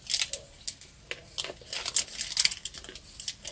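Paper sandwich wrapper crinkling quietly in short, irregular crackles as it is handled.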